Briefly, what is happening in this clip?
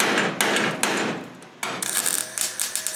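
MIG welder crackling as it welds steel body-panel seams on a 1968 Camaro.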